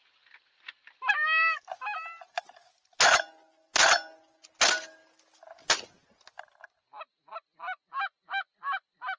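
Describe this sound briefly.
Geese honking as a flock comes in.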